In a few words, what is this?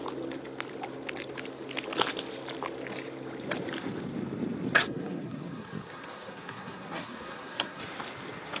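outboard motor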